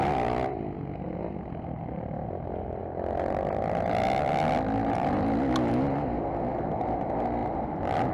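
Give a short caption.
Motocross dirt bike engine, picked up by a helmet camera, revving up and falling back again and again as the rider accelerates, shifts and rolls off, with brief rushes of noise and clatter over the bumps.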